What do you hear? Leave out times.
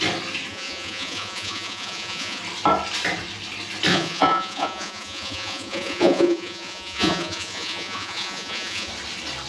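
Bathroom sink tap running steadily into the basin, with brief louder sounds now and then from hands and water at the sink as teeth are brushed and faces washed.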